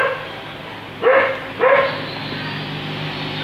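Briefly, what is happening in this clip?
A dog barking repeatedly.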